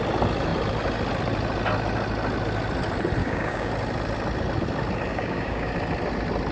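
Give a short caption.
Diesel engine of a 2007 Terex TC35 rubber-tracked mini excavator running steadily with a low hum.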